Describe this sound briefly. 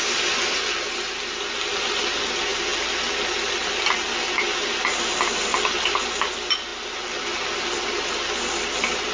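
Ground chicken and diced onion sizzling in a frying pan as they are stirred with a wooden spoon.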